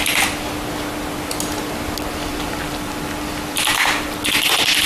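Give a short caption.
Typing on a computer keyboard.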